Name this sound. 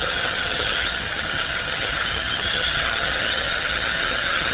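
honeybee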